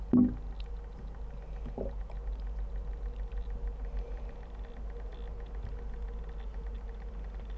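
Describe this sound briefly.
Hydrophone recording of a small plastic travel-size toothpaste tube being squeezed and handled underwater in a glass tank.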